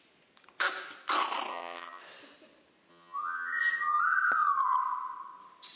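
Chihuahua puppy vocalising: two sharp yaps about half a second in, then a long, high whine that lasts a couple of seconds and dips in pitch before it stops.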